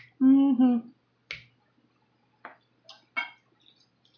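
Two sharp finger snaps about a second and a half apart, with a short closed-mouth hum between them from someone chewing a mouthful of food. Near the end, faint light clicks of a fork in a glass bowl.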